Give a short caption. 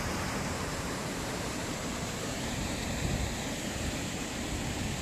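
Waterfall pouring into a rocky pool: a steady, even rush of falling water.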